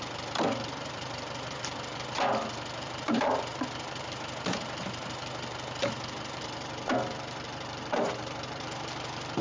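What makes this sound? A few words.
tractor engine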